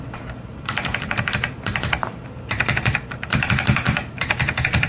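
Typing on a Dell AT101W keyboard fitted with Matias clicky switches (original black Alps stems in Matias housings): sharp clicking keystrokes in four quick runs, with short pauses between.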